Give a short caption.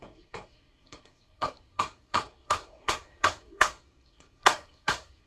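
Claw hammer driving nails into wooden boards.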